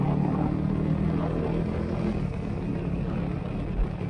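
Motorcycle engine running steadily at cruising speed under wind and road noise, a low even hum that eases a little about halfway through, with one brief low bump near the end.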